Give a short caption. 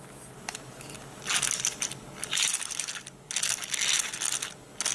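Small plastic toy fishing reel cranked by hand in several spurts, its plastic gears clicking and rattling. A single sharp click comes just before.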